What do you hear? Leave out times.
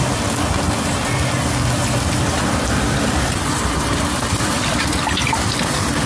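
Chicken yakitori skewers sizzling on a grill, a steady crackling hiss.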